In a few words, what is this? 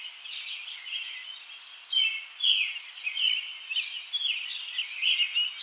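birds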